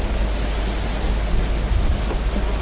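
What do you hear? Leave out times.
A steady, high-pitched insect drone that does not let up.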